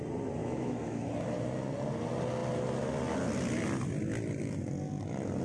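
Motocross dirt bike engines running on a dirt track, their pitch rising and falling as they are revved, with a bike passing close about four seconds in.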